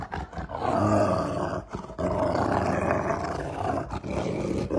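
Large dog growling in play with a rubber chew toy in its mouth, in long stretches broken by brief pauses.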